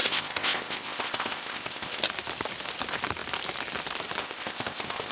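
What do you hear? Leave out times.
Steady rain falling, with many sharp individual drops striking close by.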